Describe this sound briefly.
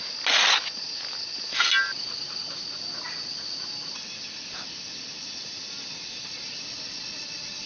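Steady high chirring of insects, broken by a few sharp knocks of a metal hoe blade striking stony soil.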